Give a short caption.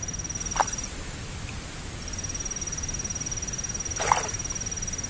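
Insect trilling steadily at a high pitch, with a fainter higher tone alongside.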